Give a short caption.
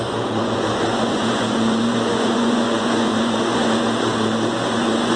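R160 New York subway train at the platform, its onboard equipment giving a steady hum over a loud rushing noise.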